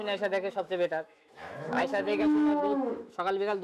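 A Friesian cow in the shed mooing once, a single long call of nearly two seconds that starts about one and a half seconds in and holds a steady pitch before falling away.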